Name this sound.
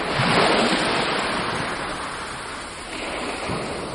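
ocean waves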